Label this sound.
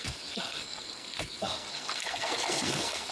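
water splashing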